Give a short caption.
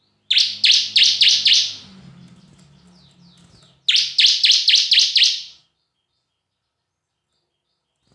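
Bar-winged prinia (ciblek) singing.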